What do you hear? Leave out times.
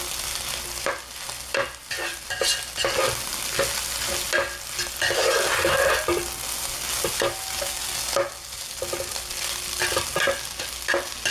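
Fried rice being stirred in an electric skillet with a spatula over a steady sizzle. The spatula scrapes and knocks against the pan in frequent, irregular clicks.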